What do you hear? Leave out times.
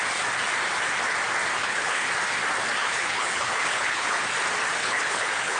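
An audience applauding.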